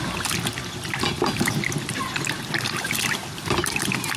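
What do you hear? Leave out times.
Hands washing cucumbers in a basin of water: water sloshing and splashing irregularly, with many small splashes and knocks as the cucumbers are rubbed and turned.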